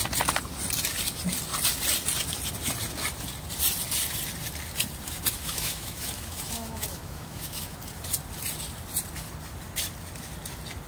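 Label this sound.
leaves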